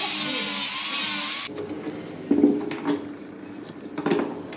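Angle grinder grinding the steel face of a hammer head, a dense grinding noise over a steady motor whine that stops abruptly about one and a half seconds in. Then two short metallic knocks, about two seconds apart, as the hammer head is handled against the steel vise jaws.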